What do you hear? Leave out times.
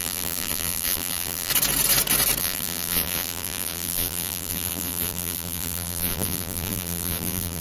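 A 60 W fiber laser cutting 0.15 mm stainless steel sheet.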